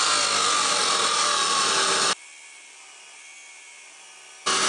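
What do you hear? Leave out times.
Abrasive chop saw cutting a flat steel strip, the wheel grinding loudly through the metal. A few light handling clicks come first.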